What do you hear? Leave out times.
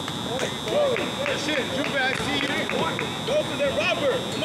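Indistinct voices of softball players and onlookers calling and chatting, over a steady high-pitched whine.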